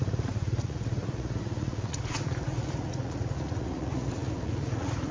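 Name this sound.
engine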